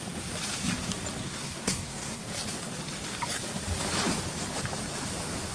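Outdoor forest ambience: a steady hiss with scattered light clicks and rustles, and no animal calls.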